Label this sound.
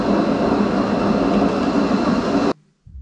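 water tap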